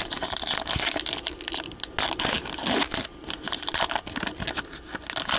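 A foil trading-card pack being torn open by hand, the wrapper crinkling in a run of sharp crackles, loudest in the middle.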